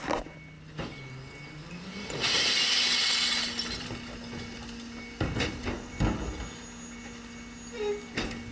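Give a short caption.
Rear-loading garbage truck working at the kerb.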